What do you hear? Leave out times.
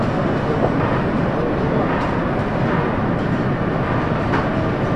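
Steady din of a factory workshop floor: a dense mix of machinery and work noise with scattered faint clicks and knocks.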